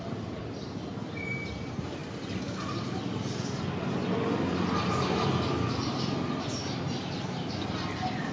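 Outdoor background noise with birds chirping, and a vehicle rumble that grows louder through the second half.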